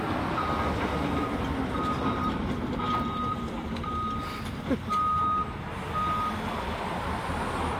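Backup alarm on heavy construction machinery beeping about once a second for some six seconds, over the steady running of a diesel excavator's engine.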